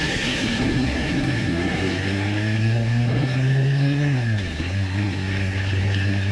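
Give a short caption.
Sport motorcycle engines idle in a group.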